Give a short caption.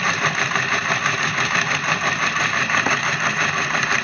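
Peter's Spares X03 replacement motor driving a Tri-ang 0-6-0 model locomotive chassis through its worm gear, running slowly with a steady whir. The owner suspects the worm gear mesh is slightly off and may need moving to stop it.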